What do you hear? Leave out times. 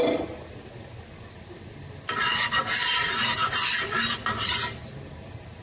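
Oil being spread over a hot flat griddle (tawa) with a plastic spatula: a few short clicks and knocks.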